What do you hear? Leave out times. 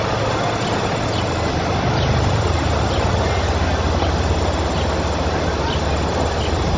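Outdoor summer ambience of insects chirping, faint short chirps repeating steadily over a background hiss.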